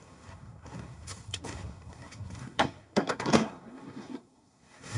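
Handling clicks and clunks from a Glock 22 .40 pistol as a feeding malfunction is cleared, with a few sharp knocks about two and a half to three and a half seconds in.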